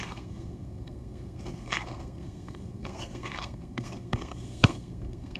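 Scratchy strokes and taps on a tablet's touchscreen while drawing, a few short scrapes followed by sharp taps, the loudest about four and a half seconds in, over a low steady hum.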